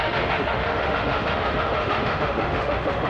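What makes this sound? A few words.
steam whistle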